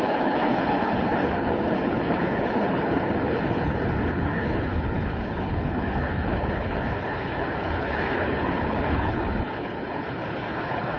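Air France Boeing 777-300ER's twin GE90-115B turbofans at takeoff power during the takeoff roll: a loud, steady jet roar with a faint high whine, easing slightly about nine seconds in.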